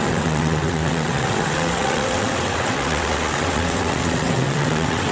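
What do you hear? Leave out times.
JR Shikoku 2700 series diesel multiple unit pulling away under power, its diesel engines running loud under load with the engine note shifting as it gathers speed and passes. Heavy rain makes a steady hiss throughout.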